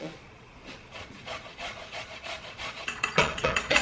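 A fork beating egg in a small bowl: short scraping strokes, about two a second, that come faster and louder near the end.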